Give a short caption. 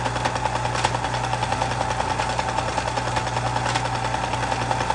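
Vintage Brother Pacesetter XL703 sewing machine running fast, stitching a satin stitch with steady rapid needle strokes over a low motor hum.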